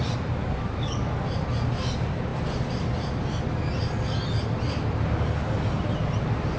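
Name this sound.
lorikeet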